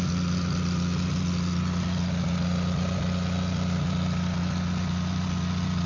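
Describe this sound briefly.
A loud, steady low mechanical drone with an unchanging pitch.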